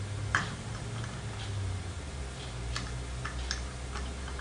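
Scattered light clicks and ticks of metal engine parts being handled as the bearing is worked into place beneath the raised cylinder of an 80cc two-stroke bicycle engine, the sharpest about half a second in, over a low steady hum.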